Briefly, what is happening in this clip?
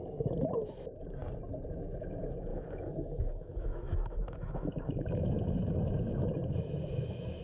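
Scuba diver breathing through a regulator underwater.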